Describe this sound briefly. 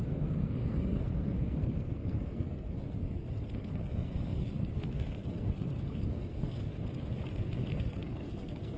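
Steady low rumble of a mountain bike rolling down a dirt and gravel road: wind buffeting the camera's microphone and tyres on loose gravel.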